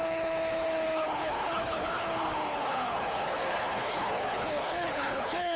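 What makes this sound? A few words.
man's voice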